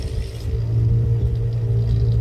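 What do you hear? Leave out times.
A steady machine hum runs throughout, with a few sharp clicks.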